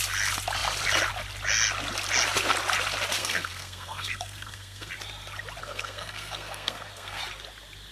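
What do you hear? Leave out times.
A duck quacking amid heavy, irregular water splashing as it is chased and grabbed by hand in a shallow stream.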